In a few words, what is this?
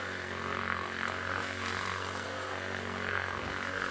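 ATV engine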